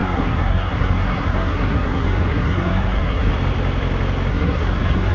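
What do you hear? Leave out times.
Motorcycle engine idling steadily while stopped.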